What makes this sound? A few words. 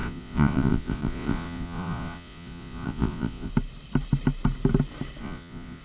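camera handling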